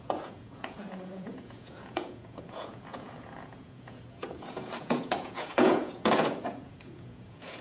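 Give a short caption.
Thick plastic shin armor being trimmed by hand with a cutter: irregular crisp clicks and crunches as the blade bites through the plastic, coming in bunches with short pauses between.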